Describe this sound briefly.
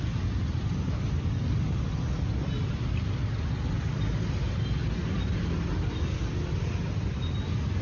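Steady road traffic noise: a continuous low rumble of passing vehicles, with no distinct single event.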